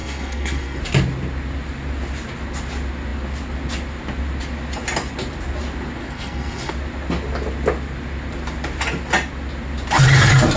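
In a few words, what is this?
snowmobile engine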